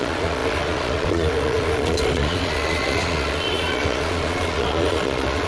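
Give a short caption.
Steady blowing of a hot air rework gun's blower.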